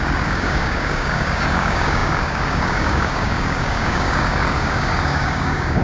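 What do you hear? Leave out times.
AutoGyro MTOsport gyroplane's engine and pusher propeller running steadily at low taxi power.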